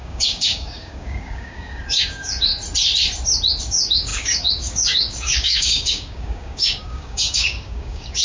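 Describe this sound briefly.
Small songbirds chirping.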